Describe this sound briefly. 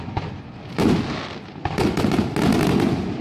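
Aerial fireworks shells bursting overhead.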